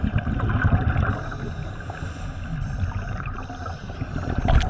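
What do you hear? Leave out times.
Scuba diver breathing through a regulator underwater.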